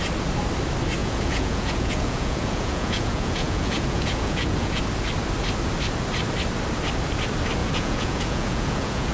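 Paintbrush dabbing and scratching on painted fabric: a string of short, dry scratchy strokes, a few a second, then one louder tap near the end.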